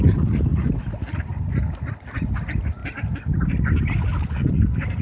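Flock of mallard ducks quacking, many short calls overlapping, over a steady low rumble.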